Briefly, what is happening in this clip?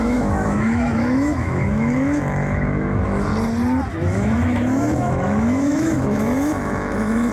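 A car engine revved hard again and again.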